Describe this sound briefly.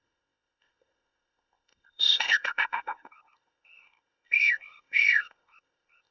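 Grey francolin calling.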